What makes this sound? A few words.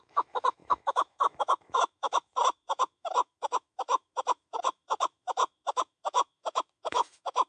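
partridge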